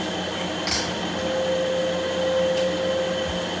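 Steady room hum with a faint held tone, and a sharp click of poker chips knocking together about a second in as a stack is lifted off the felt table.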